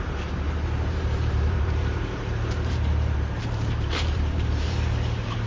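Low, steady engine rumble with a few sharp clicks, one near the start and one about four seconds in.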